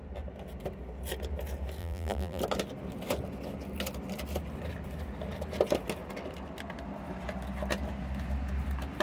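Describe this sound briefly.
Cardboard box being opened and clear plastic packaging crinkling and crackling as it is handled, in a dense, irregular run of clicks over a low steady hum.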